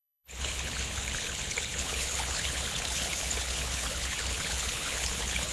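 Silence for about a second, then faint, steady flowing-water ambience of a river stream.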